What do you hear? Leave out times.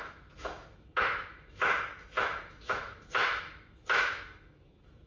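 A knife slicing okra pods on a cutting board.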